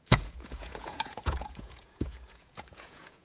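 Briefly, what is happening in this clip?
Machete chopping into dead conifer wood, lopping branches off logs.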